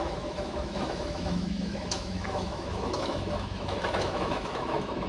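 Rain pattering on a window pane, heard from behind the glass: a steady hiss dotted with many small drop hits. It cuts off suddenly near the end.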